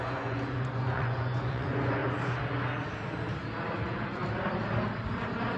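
Jet engines of a nine-ship formation of CT-114 Tutor jets passing overhead: a steady rush of jet noise with a slowly shifting, sweeping quality that swells toward the end.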